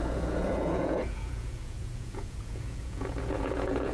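Metal palette knife scraping through thick wet heavy-body acrylic paint on a gesso-coated board: a rough rasping drag that grows slightly louder and stops about a second in, with a fainter scrape starting again near the end.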